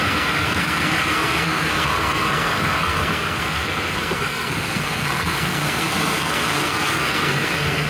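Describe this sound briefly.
HO scale model freight train rolling past on the track: a steady whir of the locomotive's motor and the cars' wheels on the rails.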